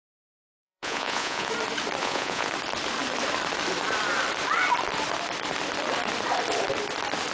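Steady rain with many sharp, close raindrop taps, starting suddenly about half a second in after silence.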